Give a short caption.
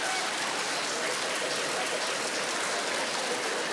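Studio audience laughing and applauding, a dense, even clapping at a steady level.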